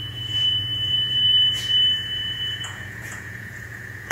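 Steady pure 3 kHz wow-and-flutter test tone playing back from a reel-to-reel tape machine running at 76 cm/s. The tone holds an even pitch and cuts off just under three seconds in. A few soft knocks and a sharp click follow near the end.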